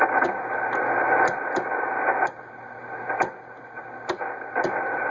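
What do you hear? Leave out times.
Static hiss of band noise from a ham transceiver's speaker, with a narrow, muffled top end.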